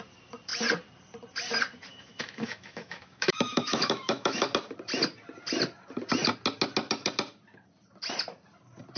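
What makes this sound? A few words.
drill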